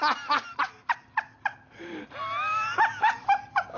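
A man laughing: a quick run of short bursts, then a few longer, higher-pitched laughs about three seconds in.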